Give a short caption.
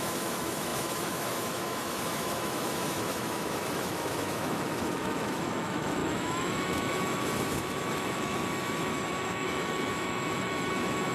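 FPV racing quadcopter's brushless motors and propellers whining over a steady rush of air, heard from on board.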